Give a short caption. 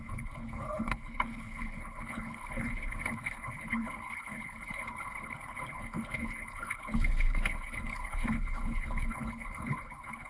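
Solo sailing dinghy under way: water rushing and slapping along the hull, heard from a camera fixed in the boat.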